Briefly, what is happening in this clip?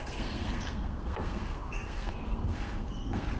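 Footsteps on rough ground and scattered knocks and rustles as belongings are handled and lifted out of a van.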